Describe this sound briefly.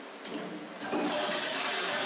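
Toilet cistern flushing.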